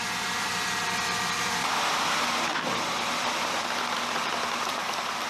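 Polyjacking foam-injection rig's machinery running with a steady hum while foam is pumped under the concrete slab; about one and a half seconds in, a louder, noisier rush joins it and carries on.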